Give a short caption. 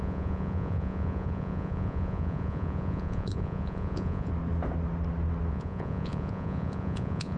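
A steady low mechanical hum, with light metal clicks and taps on top.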